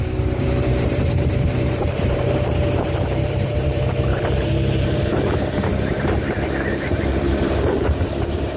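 Motorboat engine running steadily while the boat travels at speed, with water rushing past and splashing against the hull, the splashes thickening from about four and a half seconds in.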